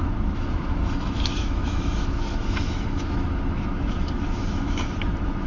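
Steady low rumble of a car's idling engine heard from inside the cabin, with a few faint small clicks over it.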